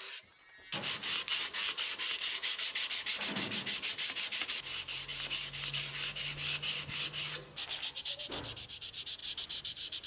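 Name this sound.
sanding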